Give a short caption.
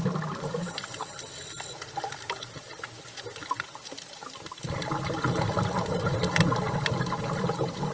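A scuba diver breathing through a regulator underwater.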